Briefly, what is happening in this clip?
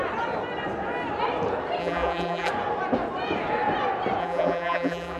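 Many overlapping voices of spectators and cornermen talking and calling out around a boxing ring, with a few sharp clicks early on.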